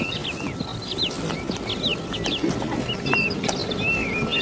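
Small birds chirping outdoors: many short, quick notes and little downward-sliding calls, scattered irregularly. A faint steady thin tone runs underneath.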